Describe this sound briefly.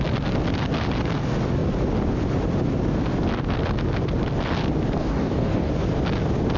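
Heavy wind noise buffeting the microphone over the steady running of an Indian Scout Sixty's V-twin engine on the move.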